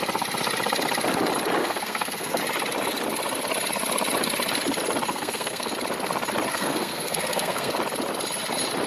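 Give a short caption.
Mil Mi-17 military helicopter's twin turboshaft engines running on the ground with the main and tail rotors turning: a steady, loud rotor and engine noise with a thin high turbine whine on top.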